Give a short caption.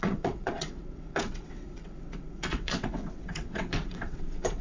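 Irregular clicks and knocks of plastic cutting plates and an embossing folder being handled and run through a hand-cranked Big Shot die-cutting machine.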